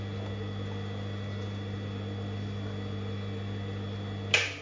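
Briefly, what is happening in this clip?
Gemsy industrial sewing machine running with a steady motor hum.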